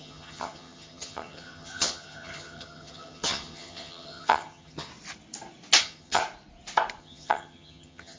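About a dozen irregular, sharp knocks and clacks of kitchen work, the loudest bunched together in the middle.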